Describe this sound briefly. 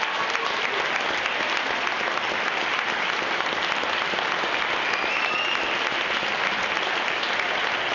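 Audience applauding steadily, with scattered voices and cheers.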